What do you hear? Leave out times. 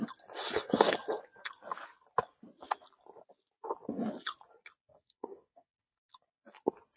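A man chewing a mouthful of rice and frog curry, with wet smacking and clicking mouth sounds in short bursts and pauses between them, along with his fingers mixing the rice on the metal plate.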